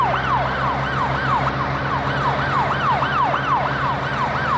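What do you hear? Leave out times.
Fast warbling siren wailing steadily.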